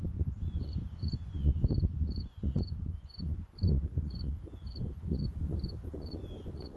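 A cricket chirping steadily, about two high chirps a second, starting about a second in. Loud, uneven low rumbling runs underneath, and a bird gives short falling calls during the first few seconds.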